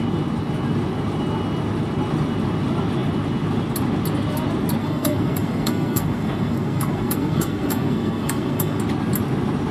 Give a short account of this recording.
Water salesman in a sleeper bus. Zoom H2n + Soundman OKM